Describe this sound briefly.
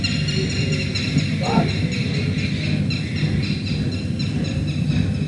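Background ambience of high-pitched animal calls, many thin chirring tones layered together and wavering slightly, over a low rumble.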